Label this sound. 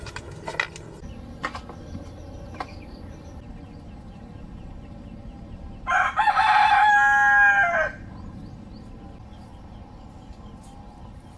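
rooster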